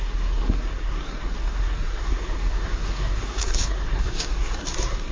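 Wind buffeting the camera microphone on a moving car, over a steady low rumble of the car on the road. A few sharp crackles come about three and a half seconds in.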